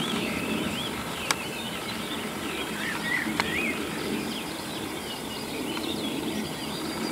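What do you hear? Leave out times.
Songbirds singing in the woods around a meadow: many short chirps and whistled phrases overlapping in a steady chorus, with a few sharp faint clicks.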